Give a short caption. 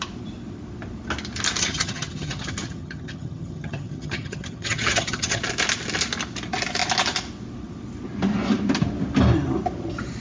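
Dried parsley being shaken out of a spice container over hamburger patties: three bursts of rapid rattling clicks.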